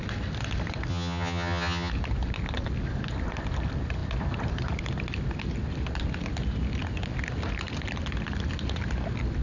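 A group of cats crunching dry kibble: a dense, irregular crackle of quick little clicks. A faint steady high-pitched tone runs behind it.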